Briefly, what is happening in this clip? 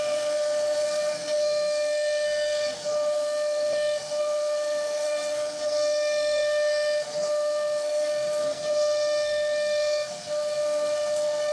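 CNC router spindle running with a steady high whine while its bit carves relief patterns into a wooden door panel, with a hiss of cutting.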